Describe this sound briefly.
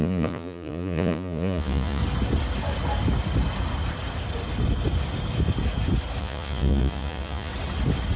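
Diesel engine of a motor grader running with a low rumble as it climbs onto a flatbed truck.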